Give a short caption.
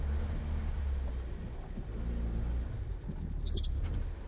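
A 4x4's engine running under load as the vehicle drives over a rough dirt and snow track.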